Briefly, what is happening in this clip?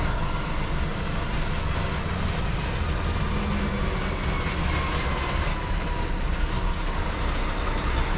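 Heavy lorry's diesel engine running at low speed, heard from inside the cab as a steady low rumble while the truck creeps forward.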